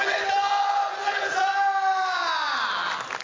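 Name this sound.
shouting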